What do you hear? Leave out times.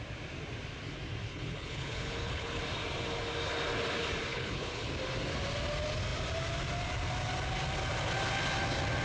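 Boeing 777-300ER's GE90-115B turbofans spooling up for takeoff.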